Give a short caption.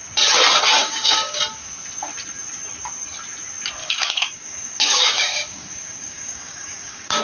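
Wire strainer and tongs clinking and scraping against a large aluminium wok in bursts as boiled shrimp, mussels and corn are lifted out of the hot cooking water.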